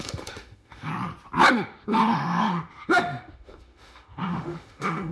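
A Shiba Inu puppy and a basset hound at rough play, giving a run of play growls and several short barks, the sharpest about one and a half and three seconds in.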